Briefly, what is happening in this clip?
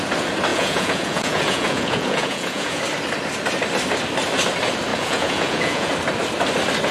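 Empty covered grain hopper cars of a freight train rolling past, their wheels clattering steadily over the track, with a few brief faint wheel squeals.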